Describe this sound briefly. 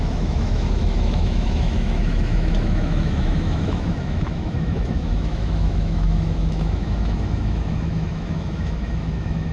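Steady low rumble of passing car traffic.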